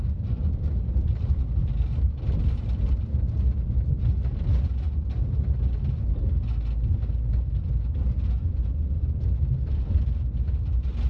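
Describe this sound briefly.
Vehicle driving, heard from on board: a steady low engine and road rumble with scattered light knocks and rattles.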